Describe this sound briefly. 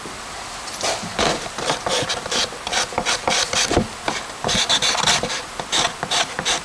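Charcoal stick scratching and rubbing on a paper sketchbook page in quick, rapid strokes.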